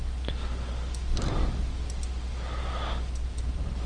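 Computer mouse clicking: one sharp click about half a second in, then a few fainter ticks, over a steady low electrical hum.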